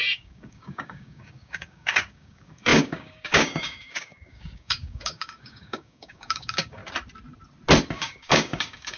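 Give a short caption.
A cowboy action shooting stage: a string of gunshots from a shotgun and a rifle, with the ringing of struck steel targets after many of them.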